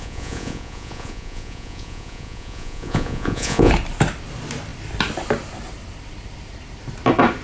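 Handling noise from unpacking an intercom kit: a cardboard box and small plastic parts knocked and set down on a table. There is a sharp knock about halfway through, a few lighter clicks after it, and another knock near the end.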